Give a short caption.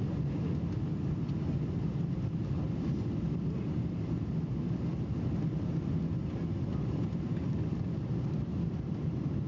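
Steady low rumble inside the cabin of a Boeing 777: engine and airflow noise heard from a window seat over the wing, with the flaps extended on approach to landing.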